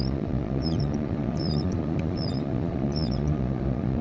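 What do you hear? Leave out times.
Hydraulic pump running steadily and loudly, building pressure in a bolt tensioner.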